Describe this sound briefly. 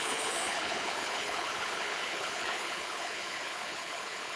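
Electric multiple-unit trains running on curved track.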